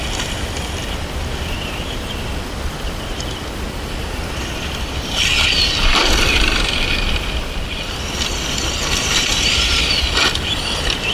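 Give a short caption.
Electric motor and tyres of a brushed Arrma Senton 4x4 RC short course truck running on 2S lipo over loose gravel, with a steady low rumble underneath.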